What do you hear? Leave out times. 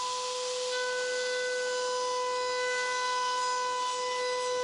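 High-speed router spindle with a profile molding bit starting up suddenly and running with a loud, steady high whine while it cuts a molding profile along a pine board.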